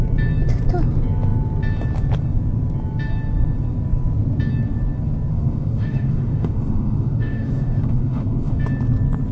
bells from Saint Vitus and Strahov Monestary
20 September 2011, 18:00